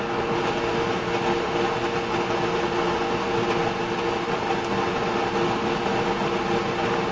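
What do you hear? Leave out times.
Steady mechanical hum: a few constant low tones over an even hiss, unchanging throughout, with no separate sounds.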